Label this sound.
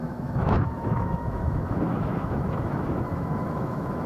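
e-scooter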